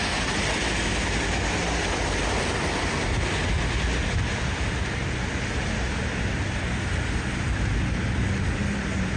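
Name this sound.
rushing noise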